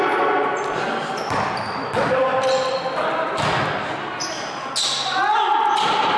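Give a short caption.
Pickup basketball in a reverberant gym.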